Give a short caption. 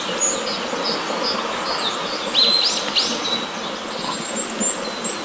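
Small wild songbirds calling.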